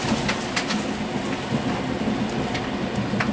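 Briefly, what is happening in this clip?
Tram running along its track, heard from inside the passenger cabin: a steady low rolling rumble of wheels on rails.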